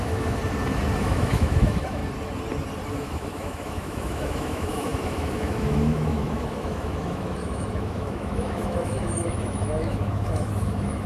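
City street ambience: a steady low vehicle rumble with passers-by talking.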